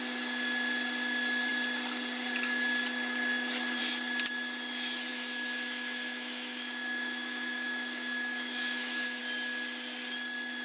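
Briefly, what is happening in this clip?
Table saw running with a steady whine while walnut boards are ripped into strips.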